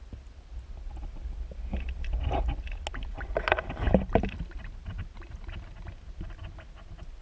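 Muffled underwater sound picked up by a submerged camera in a river: a steady low rumble of moving water. In the middle comes a louder stretch of clicks and knocks as a hand lets go of a smallmouth bass.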